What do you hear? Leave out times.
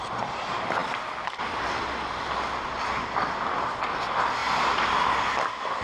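Hockey skate blades scraping and carving the ice close by, with several sharp knocks of sticks and puck on the ice.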